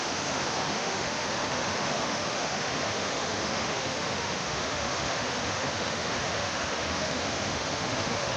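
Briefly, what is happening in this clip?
Steady rushing of a 70-metre waterfall close by, an even, unbroken wash of falling water.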